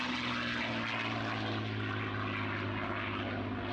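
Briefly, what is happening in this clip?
P-51D Mustang's Packard Merlin V12 engine and propeller running at display power as the fighter makes a pass.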